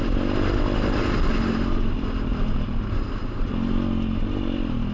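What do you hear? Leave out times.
Pit bike engine at full tilt on a dirt track, its revs climbing and falling again and again through corners and gear changes.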